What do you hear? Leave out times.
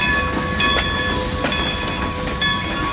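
Steam-hauled passenger coaches rolling slowly past, their wheels clicking over the rail joints with a low rumble.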